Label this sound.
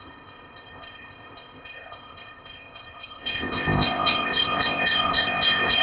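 crossing bell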